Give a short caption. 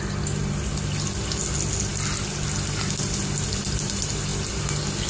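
Breadcrumb-coated bread rolls deep-frying in hot oil in a steel pot: a steady sizzle with scattered sharp pops and crackles as the oil bubbles around them.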